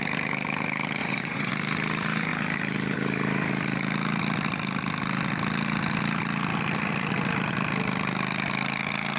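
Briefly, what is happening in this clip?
Riding lawn mower's small gasoline engine running continuously while driven through mud and grass, its pitch rising and falling slightly with the load.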